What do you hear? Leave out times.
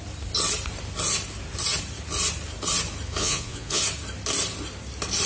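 An onion being sliced thin against the fixed blade of an aruvamanai, the traditional Tamil floor-mounted cutting blade.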